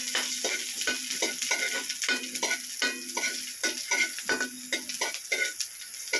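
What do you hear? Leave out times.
Sliced onions sizzling in hot oil in a metal wok, with a metal spatula scraping and tapping against the pan again and again as they are stirred.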